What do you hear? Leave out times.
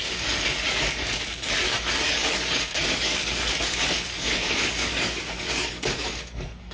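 Clothing and other items being handled and stuffed into a duffel bag: irregular, stop-start rustling and rubbing of fabric and packaging.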